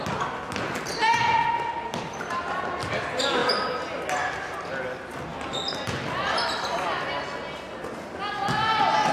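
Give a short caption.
Basketball game in a gymnasium: a ball bouncing on the hardwood court amid repeated knocks, and voices of players and spectators calling out, echoing in the hall.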